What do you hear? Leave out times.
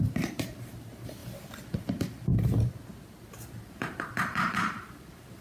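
Measuring cup scooping and scraping cornstarch out of its container, in about five short bursts of scrapes and knocks with pauses between.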